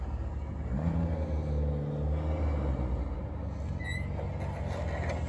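Classic sports car engine running loudly, its revs climbing about a second in and again near the end.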